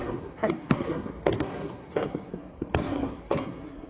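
Aerial fireworks going off: about nine sharp bangs at irregular spacing, roughly two a second, each fading out over a fraction of a second.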